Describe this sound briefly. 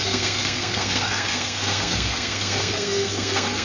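Steady hiss with a low, constant hum and no distinct event.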